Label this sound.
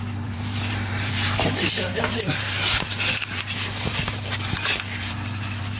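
metal clinks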